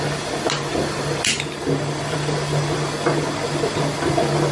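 Two sharp clicks about three-quarters of a second apart, about half a second in, from a long-nosed utility lighter being triggered at a jar candle's wick, over a steady low hum.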